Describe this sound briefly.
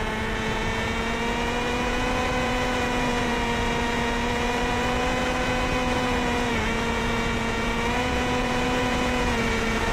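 Sky Shadow S800 flying wing's electric pusher motor and propeller in flight, heard from on board: a loud, steady whine that shifts slightly in pitch a few times, over a rush of wind noise.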